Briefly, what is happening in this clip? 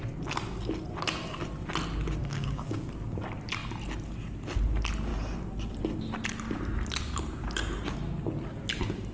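Close-up eating sounds: a person chewing soft, wet food (roti dipped in paneer gravy).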